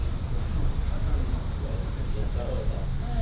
臺南公園, Tainan City - in the Park
Old man chatting, Distant child game area
Tainan City, Taiwan, 18 February, ~17:00